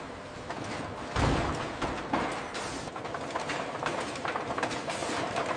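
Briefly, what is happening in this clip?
Heavy factory machinery running with a dense mechanical din and repeated metallic clanks and thuds, as metal presses forming sheet steel.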